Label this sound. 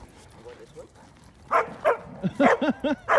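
dog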